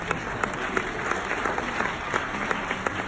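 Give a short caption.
Audience applauding.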